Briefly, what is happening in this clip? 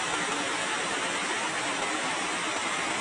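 Steady rain falling on corrugated metal roofs and a garden, an even, unbroken hiss.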